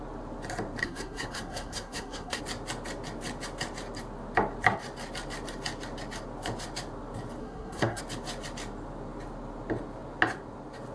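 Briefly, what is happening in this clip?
Curved mincing knife rocked rapidly across a white plastic chopping bowl, mincing onion: a fast, steady run of fine clicks and scraping as the blade meets the board.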